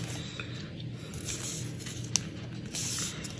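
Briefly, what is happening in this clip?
A coin scraping the latex coating off a lottery scratch-off ticket: fast, repeated scratching strokes in runs.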